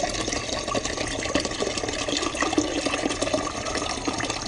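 Water running steadily from a tap into a metal kettle, filling it.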